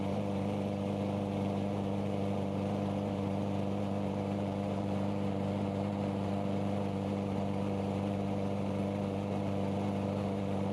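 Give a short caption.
Petrol lawn mower engine running loud and steady at a constant speed, with no change in pitch.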